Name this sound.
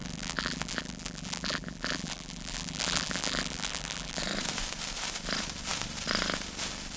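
cat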